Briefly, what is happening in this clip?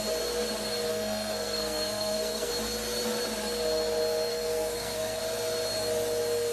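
Bissell PowerForce Helix bagless upright vacuum running on carpet.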